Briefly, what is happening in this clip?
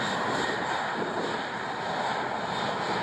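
Boeing 737-800's CFM56-7B turbofan engines at takeoff thrust during the takeoff roll.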